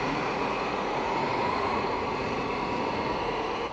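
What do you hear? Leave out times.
Radio-controlled scale model Caterpillar D25D articulated dump truck driving loaded.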